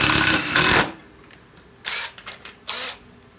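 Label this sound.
cordless drill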